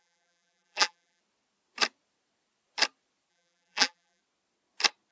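Sharp, short ticks exactly one second apart, like a clock ticking, with silence between them; about six fall in the stretch.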